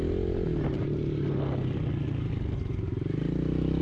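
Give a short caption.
Pit bike engine running on a ride, its pitch climbing and dropping back again and again as the throttle is opened and eased off.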